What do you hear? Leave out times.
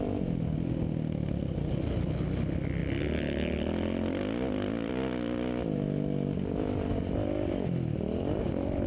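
Four-stroke single-cylinder motocross bike engine at race pace, revving up and falling back over and over as the rider accelerates, shifts and brakes for corners.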